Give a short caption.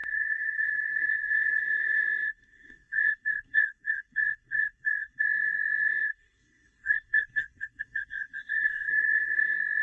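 A man whistling one steady high note in several phrases.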